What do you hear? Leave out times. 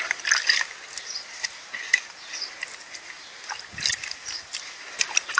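Hands pressing and working loose soil and dry leaves around a newly planted sapling, making a rustling crackle in several short bouts.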